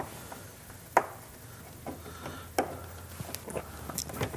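Scattered light clicks and taps of a Phillips screwdriver and loose screws as the windshield screws are taken out of a motorcycle's plastic outer fairing, with one sharper click about a second in. Near the end come a few small ticks as the windshield is handled and lifted off the fairing.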